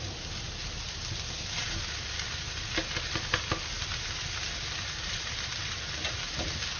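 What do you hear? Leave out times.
Pork, Chinese long beans and mushrooms sizzling in a hot wok while a slotted spatula stirs and scrapes them.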